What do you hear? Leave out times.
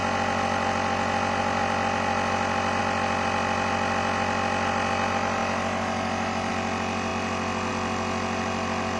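Air compressor built into a Motomaster Eliminator 1400 booster pack running steadily, pumping air into a car tyre through its hose.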